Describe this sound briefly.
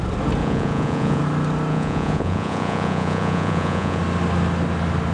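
1966 Corvette L79's 327 small-block V8 through side-exit exhaust pipes, accelerating hard up through the gears.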